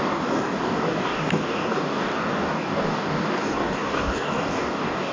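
Steady outdoor background noise beside a river, with one sharp click about a second in and a quick run of faint high ticks near five seconds.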